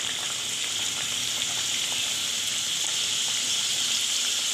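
Maida-dough pastry with a coconut filling deep-frying in hot oil: a steady, even sizzle that starts suddenly, with a few faint pops.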